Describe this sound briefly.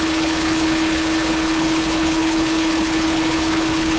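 Align T-REX 700 RC helicopter in flight, heard from a camera on its tail boom: a loud, steady whine from the drivetrain and spinning rotors over rushing air.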